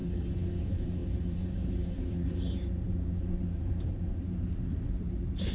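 A power tool, most likely an impact wrench, runs with a steady low buzzing rumble. It is turning the threaded rod of a bearing press tool to draw a new press-in front wheel bearing into the steering knuckle. A couple of light metallic clicks come in the middle, and a sharper one comes near the end.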